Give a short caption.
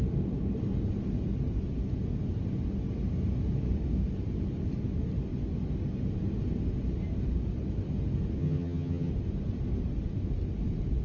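Jet airliner cabin noise while taxiing: the steady low rumble of the engines at taxi power, heard from inside the cabin.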